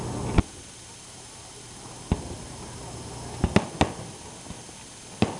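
Aerial firework shells bursting overhead: a series of sharp, separate bangs. The loudest comes just over half a second in, then one alone, a quick cluster of two or three, and another near the end.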